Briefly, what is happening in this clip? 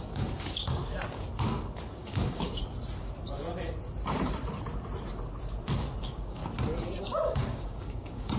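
A basketball bouncing on a concrete court in irregular dribbles and thuds during play, with players' voices calling out now and then.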